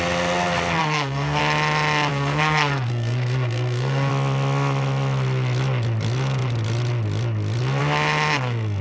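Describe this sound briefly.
Engine of a modified John Deere lawn tractor running loud at high revs during a burnout.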